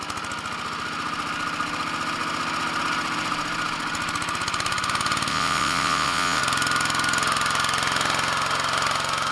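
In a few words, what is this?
tractor engine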